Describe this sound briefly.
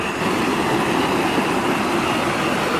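Steady high buzzing chorus of night insects over the sloshing and trickling of shallow water being worked by hand.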